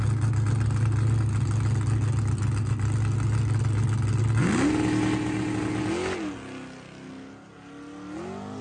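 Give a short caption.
Foxbody Mustang drag car's small-block V8 running loud and steady on the starting line.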